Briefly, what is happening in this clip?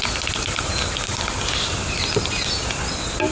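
Dried red chillies frying in hot oil in a clay pot, crackling and popping sharply.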